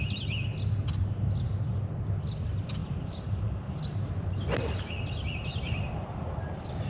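A golf club strikes the ball once, a single sharp crack about four and a half seconds in. Birds chirp repeatedly throughout over a low steady rumble.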